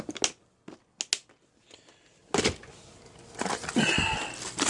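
Hard plastic tackle boxes being handled: a few light clicks, a louder knock about two and a half seconds in, then scraping and rustling as one box goes into the backpack and another comes out.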